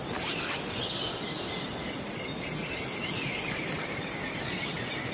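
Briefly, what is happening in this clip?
Outdoor ambience: a steady high-pitched insect drone.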